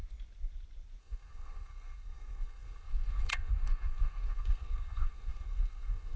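Low, irregular thumping and rumbling of a dog's running steps and body movement, picked up by a camera strapped to its back, with one sharp click about three seconds in.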